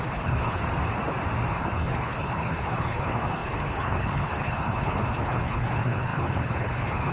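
Crickets trilling steadily in a continuous high chorus, over a low background rumble.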